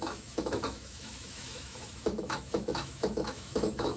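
A metal ladle clanking and scraping against a steel wok as pork and onions are stir-fried: a quick run of strikes, a pause of about a second, then another run of about two strikes a second. Frying sizzle and the gas burner's steady noise run underneath.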